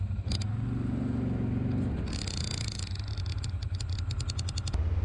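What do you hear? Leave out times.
Side-by-side UTV engine running as the machine drives through a tall, overgrown field, its level rising and falling with throttle and terrain.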